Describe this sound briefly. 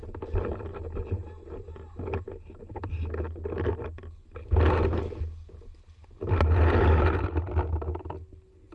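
Rough handling, rustling and rumble from a camera mounted on a game gun as the player moves.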